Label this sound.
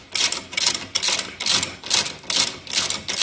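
ratchet wrench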